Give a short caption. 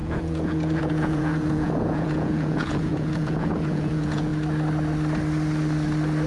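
Motorboat engine running at a steady speed with an unchanging pitch while the boat is underway, with wind buffeting the microphone.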